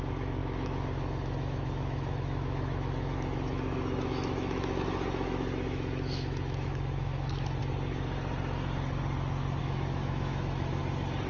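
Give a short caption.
Freightliner Classic XL's 14-litre diesel engine idling steadily after a cold start.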